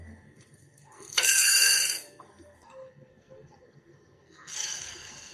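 Two ladlefuls of dry split lentils poured into an empty aluminium pressure cooker. There is a loud spill of grains for about a second, then a second, quieter pour of moong dal about three seconds later.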